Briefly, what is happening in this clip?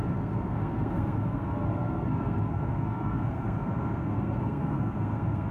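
Airbus A330-300 in flight, heard inside the cabin at a window seat beside its Rolls-Royce Trent 700 turbofan engine: a steady low drone and rush of airflow with a thin, steady high whine over it.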